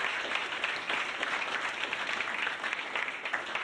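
A roomful of people applauding: many hands clapping in a steady, dense patter.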